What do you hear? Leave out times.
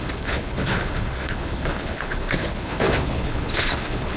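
Scattered clicks, taps and scrapes of hands working a loudspeaker's fabric front grille loose from the cabinet.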